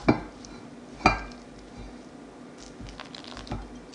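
Glass clinking: two sharp clinks about a second apart, then a few fainter taps, from a glass measuring cup of ice water and a glass mixing bowl while pie dough is worked with a silicone spurtle.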